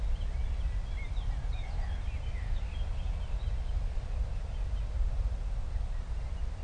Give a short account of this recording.
20:00 Berlin, Buch, Mittelbruch / Torfstich 1